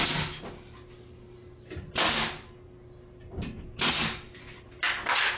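Pneumatic nail gun firing into a wooden wall strip: five sharp shots, each with a short hiss, the last two close together near the end.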